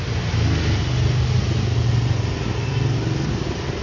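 Steady low hum of motor traffic on the street, with a motorcycle engine among it.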